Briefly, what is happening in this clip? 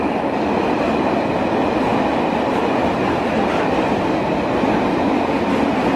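A pair of Class 47 diesel locomotives passes close by, hauling a long train of empty box wagons.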